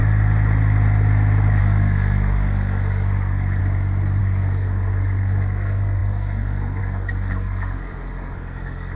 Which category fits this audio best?
Soundscapes > Nature